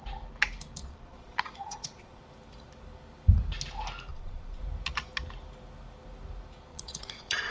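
Computer keyboard keys and mouse buttons clicking in scattered single clicks, with a louder dull thump about three seconds in.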